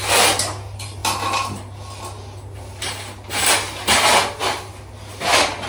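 Handling noise in a small tiled bathroom: irregular rubs and knocks as a cloth and tools are moved about beside the toilet, over a low steady hum that stops about five seconds in.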